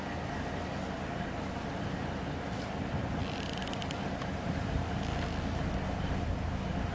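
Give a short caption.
Steady engine drone with a low hum of evenly spaced tones.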